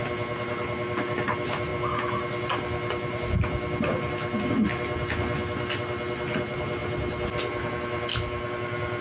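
People eating with their hands: chewing and lip-smacking, with scattered short clicks and a dull thump about three seconds in. A steady electrical hum runs underneath.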